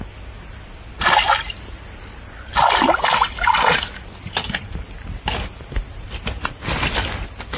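A small hooked fish splashing at the water's surface as it is struck and pulled in on a pole line. There is one sharp splash about a second in, then a flurry of splashes between three and four seconds, and a few smaller ones after.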